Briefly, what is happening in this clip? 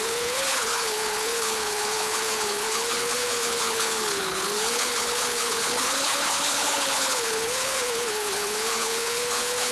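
250-size FPV racing quadcopter's brushless motors and propellers whining, heard from its onboard camera. The pitch rises and dips over and over with the throttle, above a steady rushing hiss.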